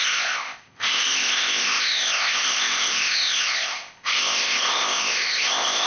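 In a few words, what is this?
electric drill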